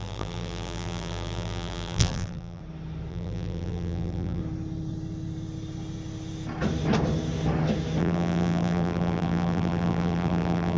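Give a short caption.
A tow truck's engine running steadily.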